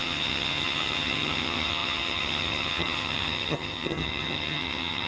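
Tool and cutter grinder running with a steady whine made of several high tones. A few sharp metal clicks and clunks come between about three and four and a half seconds in.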